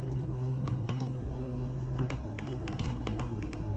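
Computer keyboard being typed on: a run of quick, irregular keystroke clicks, with a low steady hum underneath for the first half.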